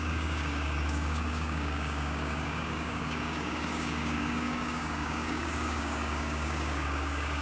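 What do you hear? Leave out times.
Hino FM8J cargo truck's diesel engine running under load on a steep dirt track, its note rising and falling slightly.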